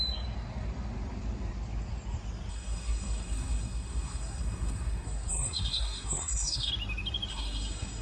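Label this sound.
bird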